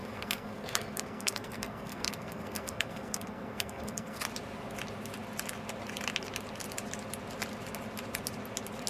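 Gloved hands handling e-scooter controller wiring and plastic plug connectors: scattered small irregular clicks and crinkles throughout.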